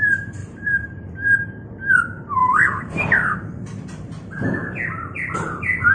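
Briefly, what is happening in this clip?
White-rumped shamas in breeding condition singing and calling.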